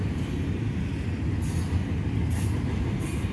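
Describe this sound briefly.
Florida East Coast Railway freight train of autorack and double-stack container cars rolling steadily past, its wheels rumbling and clicking over the rails.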